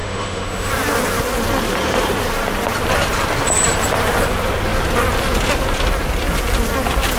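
Flies buzzing close around the microphone, a steady fluttering drone, over the low rumble of a ute towing a camper trailer driving slowly past.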